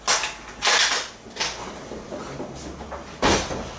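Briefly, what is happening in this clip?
Kitchen clatter.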